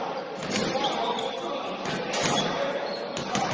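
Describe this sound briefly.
Basketball bouncing on a hardwood gym floor as it is dribbled, a handful of sharp, irregular bounces over a background of voices.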